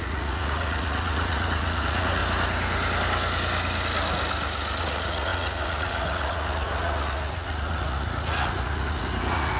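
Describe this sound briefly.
Farm tractor's diesel engine running steadily at idle, a continuous low hum.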